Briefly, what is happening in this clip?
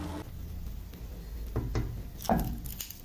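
Silicone spatula scraping and knocking against a nonstick frying pan while it loosens and lifts a chocolate pancake as it cooks. There are scattered short scrapes and clicks.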